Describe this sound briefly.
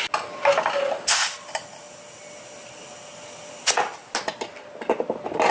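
Water poured from plastic bottles over a rubber tire, splashing onto the tire and the concrete floor.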